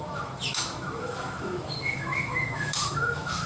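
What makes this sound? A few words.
white-rumped shama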